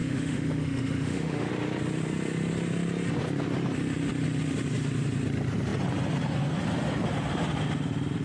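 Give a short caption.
Motorcycle engine running while ridden along the road.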